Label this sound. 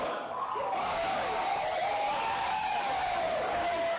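crowd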